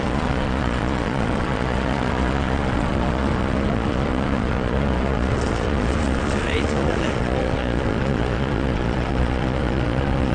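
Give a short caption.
GE ES44AH diesel locomotive leading a freight train and approaching under power: a steady low engine drone that slowly grows louder as the train nears.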